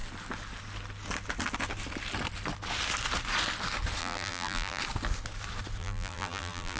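Bubble-wrap packing being torn and pulled off a cardboard box: irregular crinkling and crackling rustles, getting busier about a second in.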